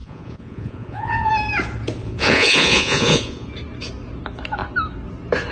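A domestic cat meows once, a short high meow about a second in. Soon after comes a brief loud burst of noise, then a few soft clicks.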